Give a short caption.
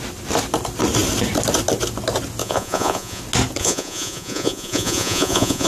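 Small clicks, taps and scrapes of a charge controller's circuit board and spring terminal connectors being pressed into their plastic case with fingers and a screwdriver.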